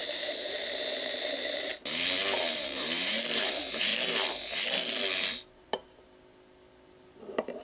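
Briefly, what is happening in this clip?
Handheld battery milk frother whirring in a glass jug, whipping a coffee mixture into a light foam for dalgona coffee.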